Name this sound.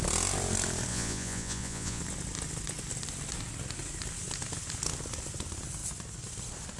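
motorcycle engine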